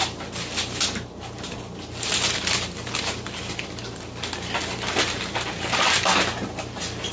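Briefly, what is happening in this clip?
Wooden rolling pin rolling out pie-crust dough on a floured sheet of wax paper: rustling and scraping of the paper, with scattered light knocks from the pin.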